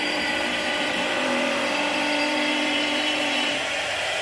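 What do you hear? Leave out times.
CNC wood lathe machining a turned wooden baluster.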